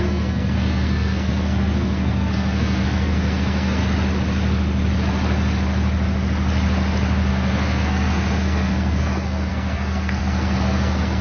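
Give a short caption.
Fishing boat's diesel engine running with a steady low drone, over a wash of wind and water noise.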